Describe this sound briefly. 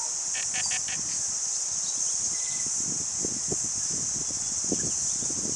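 Steady, high-pitched drone of insects.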